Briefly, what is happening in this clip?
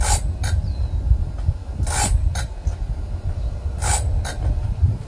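Wood-Mizer BMS250 bandsaw blade sharpener running.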